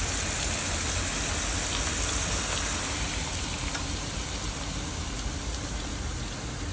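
Hot oil sizzling steadily in a frying pan of sautéing onion, sweet pepper, scallion and tomato and in a pot of frying dumplings, with a few faint pops.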